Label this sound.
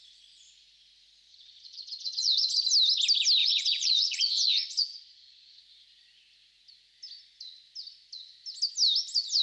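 bird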